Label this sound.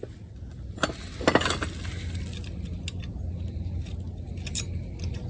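engine parts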